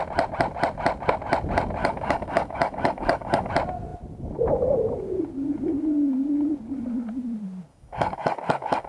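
Airsoft gun firing a rapid burst of about twenty shots over some four seconds, then a shorter burst of about eight shots near the end. Between the bursts comes a drawn-out voice call falling steadily in pitch.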